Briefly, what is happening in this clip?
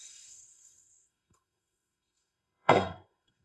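Dry roasted semolina pouring into a steel plate with a faint grainy hiss that dies away.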